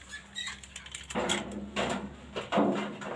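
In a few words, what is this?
power tool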